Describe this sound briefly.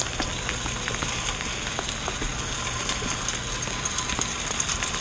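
Steady rain falling on pavement and grass, with scattered close drops ticking through it over a low rumble.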